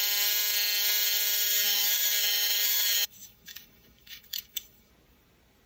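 Small handheld electric mini drill running with a steady whine, spinning an aluminium tube whose end is pressed against a sanding stick; the motor stops abruptly about three seconds in, followed by a few light clicks.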